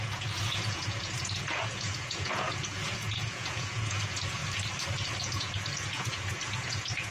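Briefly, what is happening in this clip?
Cut shallots sizzling in hot cooking oil in a non-stick wok, with scattered sharp pops of spitting oil.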